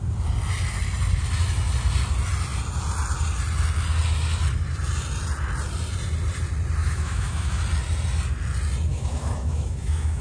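Hand-pump garden sprayer spraying liquid from its wand nozzle onto a small headstone: a steady hiss that eases off near the end, over a low rumble.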